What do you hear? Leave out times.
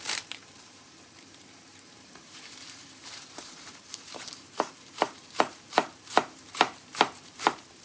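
Ground meat and vegetables with curry powder sizzling in a cast-iron Staub braiser, stirred with a spatula that scrapes and knocks against the pan.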